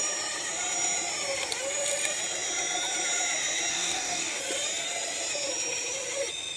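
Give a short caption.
Electric RC rock crawler's motor and gear train whining, the pitch rising and falling with the throttle as it climbs rock.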